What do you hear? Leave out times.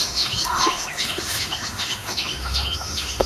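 Small birds chirping in quick, continuous runs of short high notes, faint, with a steady high-pitched hum above them.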